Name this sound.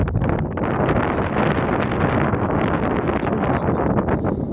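wind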